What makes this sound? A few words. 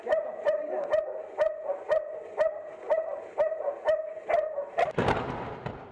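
dog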